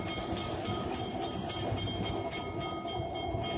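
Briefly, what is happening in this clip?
Old Kolkata street tram running, heard from inside the car: a loud, continuous rattling and clattering of the car body and its wheels on the rails, with a hum that comes and goes in stretches.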